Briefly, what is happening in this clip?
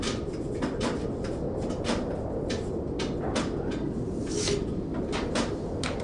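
Venetian blind slats rattling against a tilted-open window, a string of irregular sharp clicks and taps over a steady low rush of air.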